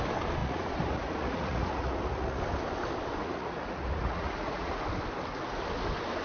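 Small waves washing and splashing over the rocks at the water's edge, a steady surging wash, with wind rumbling on the microphone.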